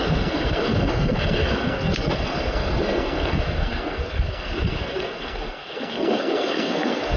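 Turbulent spillway water churning and rushing below, a steady wash of noise. One sharp click about two seconds in.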